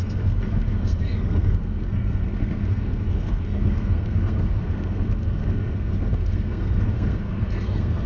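Steady low rumble of road and engine noise heard inside a moving car's cabin.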